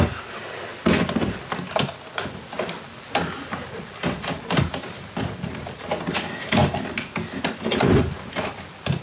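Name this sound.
handling noise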